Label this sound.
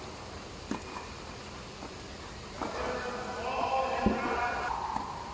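tennis ball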